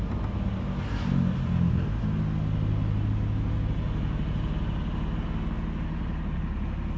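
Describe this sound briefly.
An engine idling nearby.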